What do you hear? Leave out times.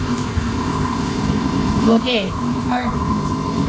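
Suzuki Every DA17 kei van's three-cylinder engine idling steadily, with the rear lamps switched on for a check after a bumper swap, and voices over it.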